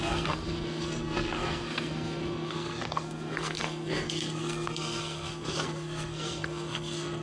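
A steady low mechanical hum holding one pitch, with scattered light clicks and ticks over it.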